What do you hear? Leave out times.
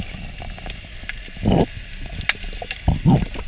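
Underwater sounds of a diver prying a giant rock scallop off a rock with a dive knife: sharp scraping clicks and several short, muffled rushing bursts of water.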